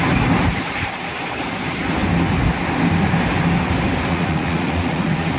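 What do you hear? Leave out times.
Heavy monsoon-style downpour with strong gusty wind: a steady rush of rain, with wind rumbling on the microphone.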